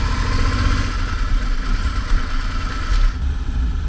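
Suzuki V-Strom 650's V-twin engine running at low speed, a steady low rumble heard from on the bike; the sound shifts about three seconds in.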